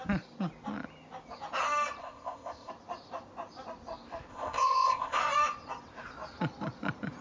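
Chickens clucking: two louder drawn-out calls about one and a half and four and a half seconds in, with runs of quick short clucks between them.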